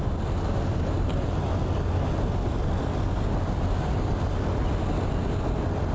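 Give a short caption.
Motorcycle riding at speed with steady wind noise on the microphone.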